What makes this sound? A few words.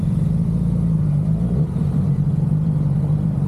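motorcycle engine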